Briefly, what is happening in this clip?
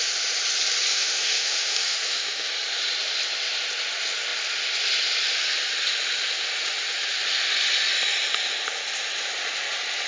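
Heavy hailstorm.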